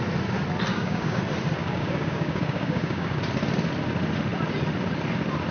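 Several go-kart engines idling together on the starting grid, a steady low running sound.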